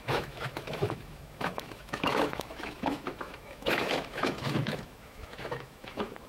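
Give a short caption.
Footsteps scuffing and crunching on grit and broken brick on a concrete floor.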